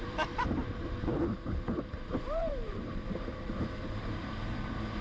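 A small boat's engine running steadily while under way at sea.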